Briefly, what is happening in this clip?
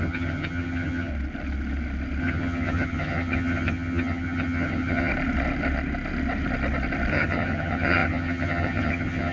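ATV engine running steadily at trail-cruising speed, heard from a camera mounted on the machine: a loud, constant low rumble with little change in pitch.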